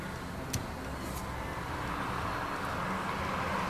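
Car and traffic noise picked up by a small recorder held out of a car window: a low engine hum under a steady road-noise hiss that builds gradually toward the end, with one brief click near the start.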